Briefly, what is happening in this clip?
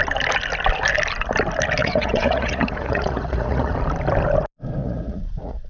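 Underwater sound picked up by a diver's camera.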